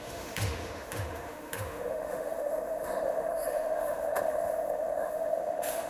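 A basketball bounced three times on a hardwood gym floor, about half a second apart, as a shooter dribbles at the free-throw line; then a steady hum in the gym.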